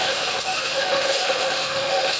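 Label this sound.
concrete mixer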